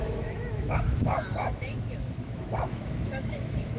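A dog barking a few short times, over the steady noise of road traffic.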